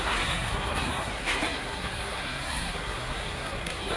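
Steady open-air background noise with a low rumble of wind on the microphone, and a faint knock about one and a half seconds in.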